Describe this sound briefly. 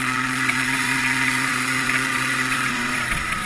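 Yamaha Blaster quad's two-stroke single-cylinder engine running at a steady, held throttle.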